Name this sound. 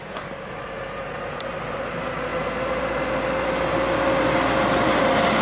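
pickup truck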